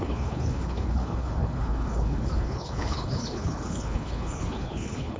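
Songbirds chirping in the woods: a scattered series of short, high chirps, over a faint low outdoor rumble.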